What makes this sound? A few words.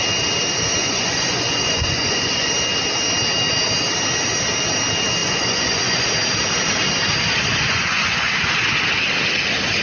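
jet engine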